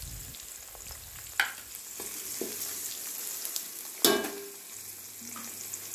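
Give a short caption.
Sliced onions and whole spices sizzling in hot oil in an aluminium pot.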